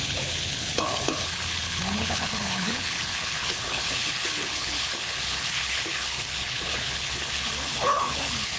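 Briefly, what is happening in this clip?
Spiced shelled oysters frying in a metal wok, a steady sizzle, while a metal spatula stirs and scrapes against the pan with occasional clinks.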